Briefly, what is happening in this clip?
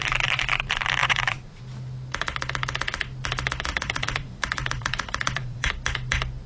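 Typing on a QK75 mechanical keyboard with lubed and filmed Gateron Oil King linear switches, a POM plate and TMT Taho PBT keycaps.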